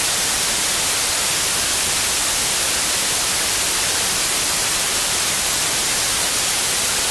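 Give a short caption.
White noise: a steady, loud, unchanging hiss spread evenly across all pitches, sounding brightest in the treble.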